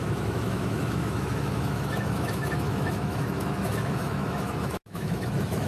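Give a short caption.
A truck's engine running steadily while it drives, heard from inside the cab, with road noise.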